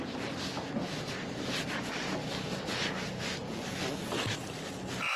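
Steady outdoor wind-and-water noise under a faint low hum, with a sharp knock about four seconds in and a brief, loud hiss just before the end.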